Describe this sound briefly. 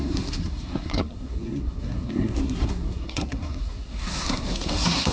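Knocks and clicks of fishing rods, line and gear being handled in a boat, over a steady low rumble.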